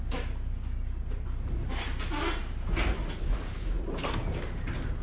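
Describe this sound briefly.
Forklift loading wooden crates into a truck trailer.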